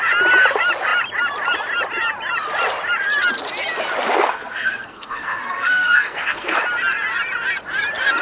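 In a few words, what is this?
bird flock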